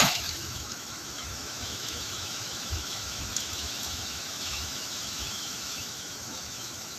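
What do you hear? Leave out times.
Steady high-pitched chirring of insects in a tropical field.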